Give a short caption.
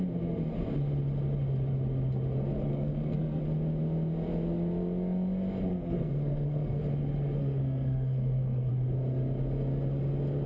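Race car's engine heard from inside the cockpit, running hard under load, its pitch creeping slowly upward.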